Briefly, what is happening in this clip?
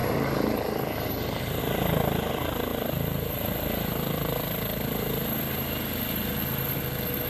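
Airbus H135 air ambulance helicopter's turbines whining and rotor blades beating as it lifts off and climbs away.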